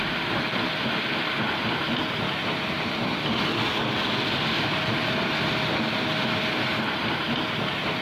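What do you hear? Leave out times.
Shallow river rushing over a rocky bed: a steady, unbroken rush of water noise.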